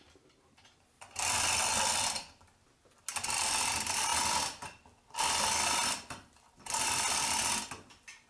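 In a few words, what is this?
chain hoist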